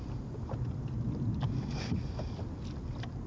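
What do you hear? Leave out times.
Steady low rumble of water and wind around a small fishing boat, with scattered light clicks and knocks from rod, reel and hull handling.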